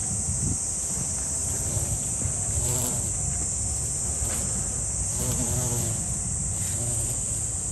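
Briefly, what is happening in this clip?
Large bees buzzing in flight among the flowers, their wavering buzz rising and fading several times as they come near the microphone. Underneath runs a steady high-pitched insect chorus.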